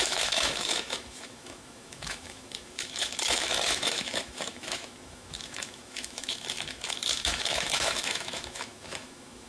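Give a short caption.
Foil trading-card pack wrappers crinkling and tearing as packs are ripped open one after another.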